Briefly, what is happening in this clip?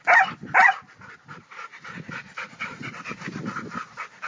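Dogs barking excitedly in rapid volleys of short, sharp barks at a turtle they have cornered, with panting in the gaps.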